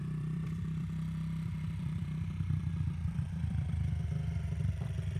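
Dirt bike engine idling just after being started, a steady low running note that turns a little choppier about halfway through.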